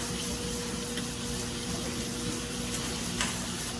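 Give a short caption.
Steak sizzling as it sears in a hot frying pan, with a few sharp clicks of metal tongs against the pan as the meat is turned.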